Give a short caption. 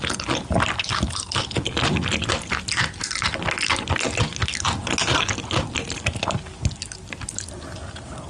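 Close-miked chewing of raw large-eyed herring (밴댕이회) sashimi: rapid, dense mouth clicks.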